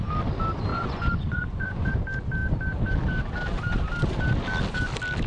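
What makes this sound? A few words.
variometer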